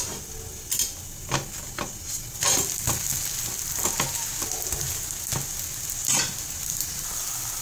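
A batter pitha (pancake) frying with a faint steady sizzle on a flat pan while a steel spatula scrapes under it and turns it over. A few sharp scrapes and clicks of metal on the pan stand out, the loudest about two and a half seconds in and again later on.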